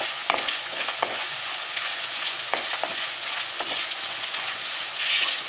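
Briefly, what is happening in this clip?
Shallots and dried red chillies sizzling steadily in hot oil in a clay pan, stirred with a wooden spatula that scrapes and knocks against the pan in short, irregular strokes.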